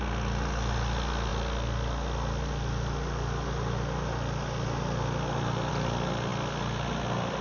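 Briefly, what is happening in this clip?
Diesel engine and pusher propeller of a homemade propeller-driven boat running steadily at speed.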